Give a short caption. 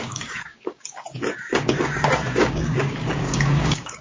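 Close-miked wet mouth sounds: quick lip smacks and mouth clicks in rapid irregular succession.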